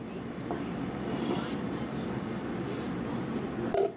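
Hands handling things on a paper-covered tabletop: faint rubbing, a brief scrape about one and a half seconds in, then a sharp knock about four seconds in.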